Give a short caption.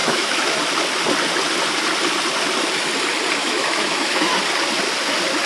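Shallow rocky creek flowing over stones and a small waterfall: a steady rush of water.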